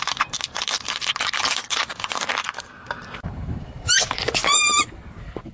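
Dry lasagna sheets cracking and crunching under a car tyre in a rapid run of sharp snaps lasting about three seconds. About four seconds in comes a high squeak that rises and then wavers for just under a second.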